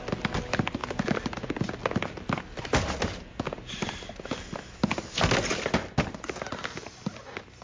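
Boot footsteps of several men rushing in across a hard floor, a quick irregular clatter, with louder thuds about three and five and a half seconds in.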